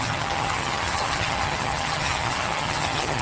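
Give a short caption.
HO scale model freight train of hopper cars rolling past on the track, with a steady rumble and a rapid run of small clicks from the metal wheels on the rails and rail joints.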